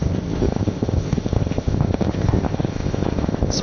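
Wind buffeting the microphone of a camera on a moving bicycle: a steady, loud low rumble.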